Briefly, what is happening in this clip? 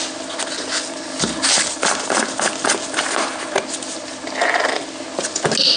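Plastic screw cap being twisted off a plastic engine oil bottle: a run of quick plastic clicks as the cap turns.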